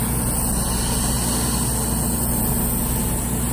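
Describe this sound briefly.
Steady hiss of an airbrush spraying surfacer primer, over the even rushing and low motor hum of a spray booth's extractor fan.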